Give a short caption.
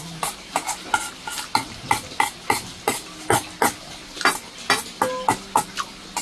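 A metal spoon clinking and scraping against a stainless steel bowl as rice is mixed with jjajang sauce. A few scattered clicks come first.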